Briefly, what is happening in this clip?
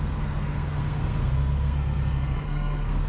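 Off-road vehicle's engine running with a steady low drone and a thin constant whine above it.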